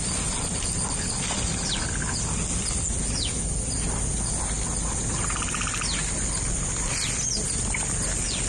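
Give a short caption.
Outdoor nature ambience.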